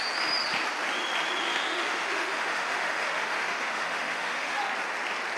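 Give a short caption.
Audience applauding.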